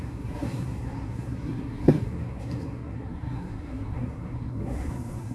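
Double-stack intermodal freight cars rolling past with a steady low rumble of wheels on rail, broken by one sharp clank a little under two seconds in.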